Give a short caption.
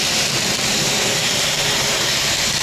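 N scale model trains running around the track: a steady whirring hiss of small motors and wheels on rail.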